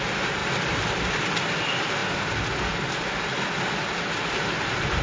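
Heavy rain pouring down steadily in a dense, even hiss.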